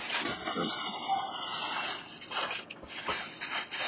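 Plastic packaging rustling and crinkling as small bagged parts are handled and pulled out of a shipping bag, with a sharp click about half a second in.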